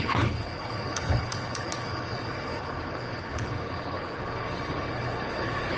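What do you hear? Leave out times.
Transformer soldering gun humming low and steadily during soldering on a circuit board.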